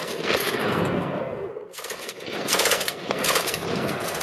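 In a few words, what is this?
machine gun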